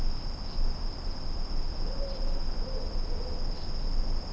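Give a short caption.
Crickets chirping in a steady high-pitched chorus, over a low steady rumble.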